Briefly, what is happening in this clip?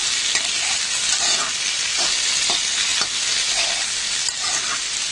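Chopped okra sizzling in hot oil in a kadhai with fried tomato, peas and onion, stirred with a metal spoon that scrapes and clicks against the pan many times over the steady sizzle.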